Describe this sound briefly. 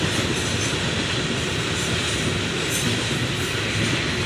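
Long freight train of open-top hopper wagons rolling past: a steady rumble of steel wheels on the rails, with scattered clacks as the wheels cross the rail joints.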